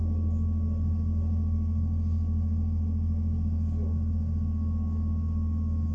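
Inside a ZiU trolleybus cabin while it rides along: a steady deep electric drone with a thin, constant high whine over the rumble of the ride.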